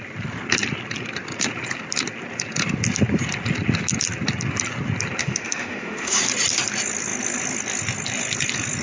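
Bicycle being ridden: a steady low rumble from the tyres on the ground with many light rattles and clicks from the bike's parts.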